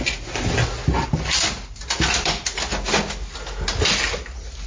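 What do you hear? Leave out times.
Irregular scuffs, knocks and rustles of footsteps and handling in a small room.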